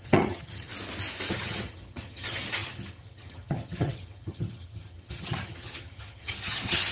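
Bengal kittens scampering and pouncing on a hard laminate floor: an irregular patter of paws and scuffs, with a few soft thumps as they land, and the light rustle of a feather wand toy.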